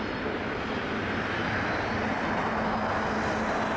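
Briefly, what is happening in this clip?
CN freight train rolling past with a steady rumble of wheels on rail.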